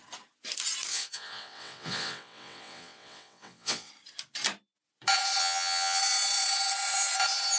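Light knocks and rubbing as the table saw's rip fence is set with a steel ruler, then, about four and a half seconds in, the table saw starts up and runs with a steady whine while a board is fed into the blade.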